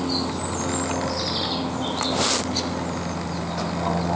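Outdoor background: small birds chirping faintly and high over a steady low hum, with a brief hiss a little after two seconds in.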